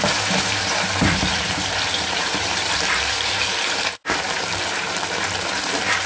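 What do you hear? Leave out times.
Meatballs, onions and tomato paste sizzling in a stone-coated frying pan as a spatula stirs and scrapes through them.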